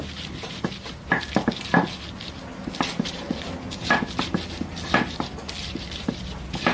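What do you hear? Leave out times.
Stone pestle striking and grinding on a stone mortar (cobek), crushing shallots and chilies into a spice paste. Irregular sharp clacks, a few with a short ring.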